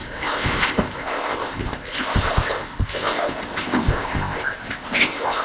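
Rubber boots wading through shallow water, splashing and sloshing with irregular footfalls.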